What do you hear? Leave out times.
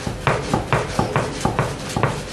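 Rolling pin being pushed back and forth over a thin sheet of dough on a wooden board.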